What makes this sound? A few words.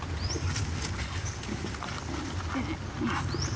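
monkeys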